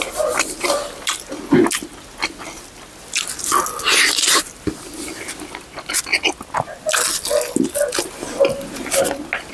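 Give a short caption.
A man chewing and biting into pieces of spicy buffalo meat with rice, close to a clip-on microphone on his jacket.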